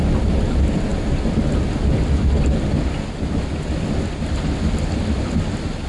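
Rolling thunder: a long, deep rumble, loudest at the start and slowly dying away.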